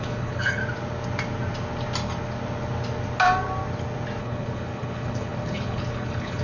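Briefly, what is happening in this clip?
Liquid poured from a glass measuring cup into jars packed with peaches, filling them for canning, with a few sharp clinks of glass.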